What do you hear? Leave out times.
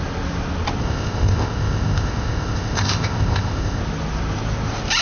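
Handling noise from a car stereo unit and its wiring harness: scattered light plastic clicks and rustling of cables, with a few sharper clicks.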